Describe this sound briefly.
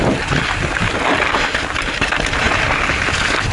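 Electric mountain bike descending a rough snow-covered trail at speed: a constant run of knocks and rattles as it goes over rocks and roots hidden under the snow, over a steady rumble of wind on the microphone.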